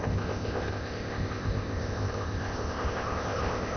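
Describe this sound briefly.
Aerosol can of whipped cream spraying in one long hiss, loudest just after it starts.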